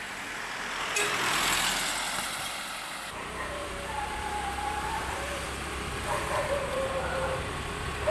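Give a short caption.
Light road traffic on a near-empty street: a car driving past.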